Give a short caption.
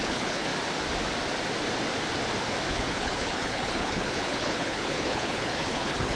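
Water pouring over a low concrete weir into the pool below: a steady, even rushing.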